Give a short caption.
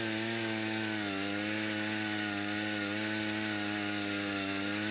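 Gas-powered ice auger boring through lake ice.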